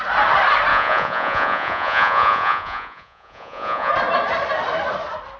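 People laughing in two bouts, with a short break about halfway through.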